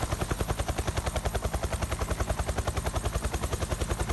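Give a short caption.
Bell UH-1D Huey helicopter running close by, its two-bladed main rotor beating in a fast, even wop-wop under the whine of its turbine engine.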